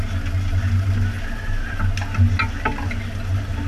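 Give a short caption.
Twin outboard motors idling with a steady low hum, with scattered clicks and knocks over it.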